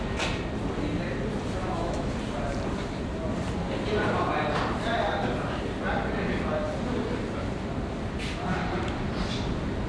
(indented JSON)
{
  "title": "Rheinpark Bilk, Düsseldorf, Deutschland - Düsseldorf, Rheinturm, visitor platform",
  "date": "2012-11-22 14:40:00",
  "description": "At the indoor visitor platform. The sounds of visitors steps walking and talking by the glass window view and taking photographs and the sounds of workers who prepare the technique for an evening party event plus the permanent sound of a ventilation.\nsoundmap nrw - social ambiences, sonic states and topographic field recordings",
  "latitude": "51.22",
  "longitude": "6.76",
  "altitude": "41",
  "timezone": "Europe/Berlin"
}